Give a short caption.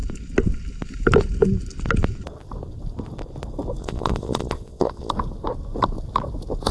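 Water sloshing and gurgling around a diver's camera during a spearfishing dive, a low churning rumble with many scattered short clicks and knocks.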